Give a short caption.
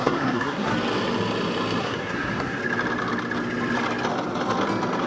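Drill press motor running while its bit bores into a thick wood board, chewing out chips. The sound holds steady, with small dips as the bit is fed in and withdrawn.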